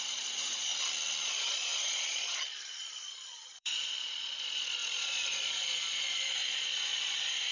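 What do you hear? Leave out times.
Sturm AG9020CL angle grinder, run off a 12-volt battery, cutting into brick with a diamond disc: a loud, high whine with grinding that wavers as the disc bites.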